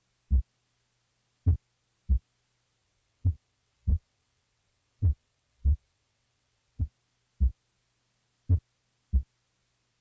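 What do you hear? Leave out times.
Heart sounds recorded at the cardiac apex.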